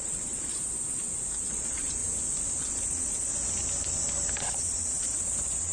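Steady high-pitched drone of insects, with a few faint clicks scattered through it and a small cluster about four and a half seconds in.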